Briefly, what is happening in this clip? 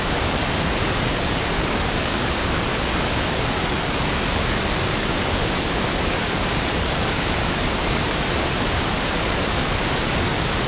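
Steady pink noise.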